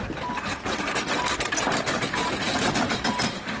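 Patient monitor on the stretcher giving a short single-tone beep about once a second, over a rapid mechanical clatter from the stretcher being wheeled along, loudest in the middle.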